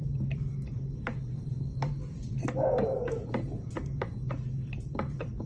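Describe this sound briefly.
Cooking oil glugging from a tipped plastic bottle into a glass jar: a string of small irregular clicks over a steady low hum.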